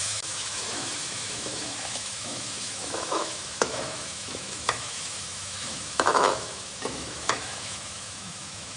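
A splash of water hitting the hot, oil-separated masala and chicken in a stainless steel pan sets off a loud hiss at the start; the masala then keeps sizzling while a metal spoon stirs and scrapes it, clinking sharply against the pan a few times.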